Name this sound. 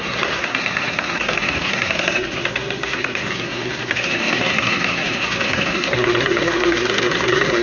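sewing machine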